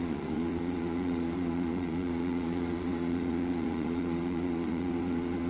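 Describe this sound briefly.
A tree crew's wood chipper engine running steadily, heard muffled through window glass.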